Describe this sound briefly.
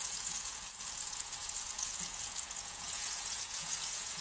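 Curd-and-cornflour-coated potato strips deep-frying in hot oil in a kadai: a steady sizzle that grows louder in steps as more strips go in.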